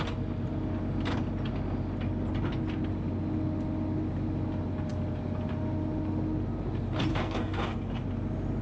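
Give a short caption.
Mini excavator's diesel engine running steadily, with a higher hydraulic whine that comes and goes as the boom and bucket move. Several sharp clanks, about five, from the bucket and arm as it digs into the soil.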